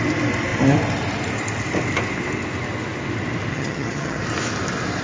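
Breaded pork cutlet shallow-frying in canola oil in a stainless steel skillet: a steady sizzle with fine crackles.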